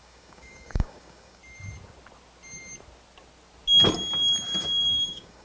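Hotronix Fusion heat press timer counting down the final press: three short beeps about a second apart, then a long steady beep as the time runs out, with a clatter as the press is opened. A low thump comes about a second in.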